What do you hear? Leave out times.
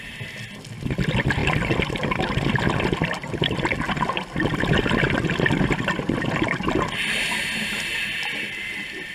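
Scuba diver's breathing through a regulator, recorded underwater.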